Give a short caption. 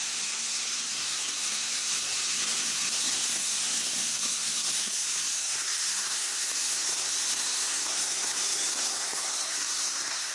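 N-gauge model electric trains running on TOMIX canted track: a steady rolling hiss of metal wheels on the rails with a faint motor hum.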